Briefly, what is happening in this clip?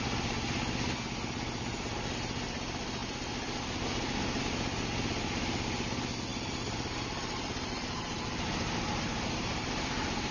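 Engine-driven bandsaw mill running steadily while a merkus pine log is pushed through the blade and sawn.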